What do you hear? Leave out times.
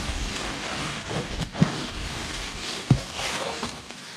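Rustling and crinkling of a woven plastic sack and a mesh net being handled as the net is emptied into the sack.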